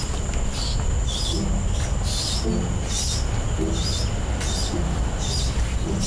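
Forest-garden ambience: a steady high insect buzz and short low bird calls, with footsteps on a dirt path crunching about twice a second.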